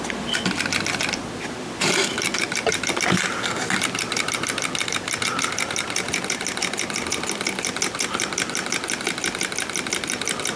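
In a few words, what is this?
toy mechanism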